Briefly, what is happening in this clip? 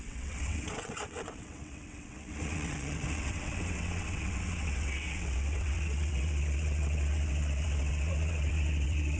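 Engine of a built Jeep rock crawler running under load as it crawls over boulders, revving up and down.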